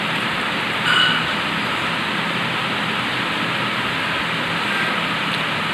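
Steady hiss of background noise with a faint low hum underneath, swelling slightly about a second in.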